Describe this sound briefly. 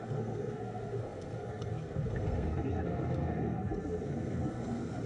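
Underwater sound of scuba divers breathing out through their regulators.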